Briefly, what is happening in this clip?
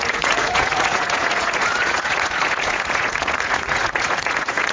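Crowd applauding.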